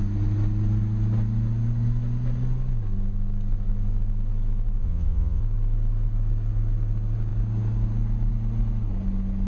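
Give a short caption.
Dodge car's engine drone heard from inside the cabin while driving, over a steady low road rumble.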